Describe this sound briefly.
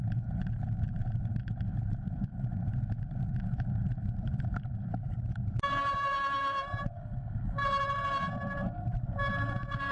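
Mountain bike ridden fast over muddy trail: steady wind rush and tyre noise on the bike camera's microphone.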